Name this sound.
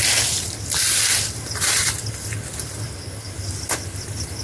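footsteps on grass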